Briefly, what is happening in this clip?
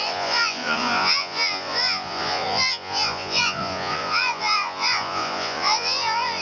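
Water splashing as a man and a child play in shallow sea water, with a child's excited high-pitched squeals and voices throughout.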